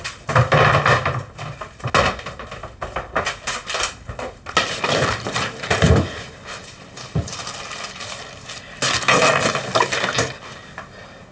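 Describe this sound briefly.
Irregular clattering and knocking of hard household objects, coming in uneven bursts with short gaps.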